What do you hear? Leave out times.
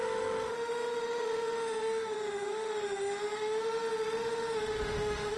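Mini FPV quadcopter's electric motors and propellers whining loudly, heard from its onboard camera; the pitch holds fairly steady with small dips and rises as the throttle is worked in flight.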